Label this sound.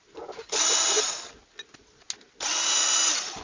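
cordless screwdriver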